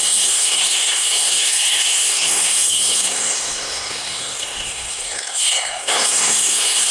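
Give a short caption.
Compact handheld electric circular saw cutting through a wooden batten: a loud, high-pitched motor whine with the blade biting into the wood.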